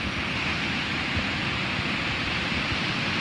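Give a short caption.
Small waves breaking and washing up a sandy beach, a steady surf hiss.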